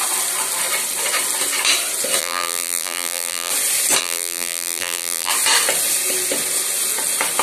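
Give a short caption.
Chicken and masala sizzling as they fry in a metal pot, with a spoon stirring and scraping against the pot in frequent, irregular strokes.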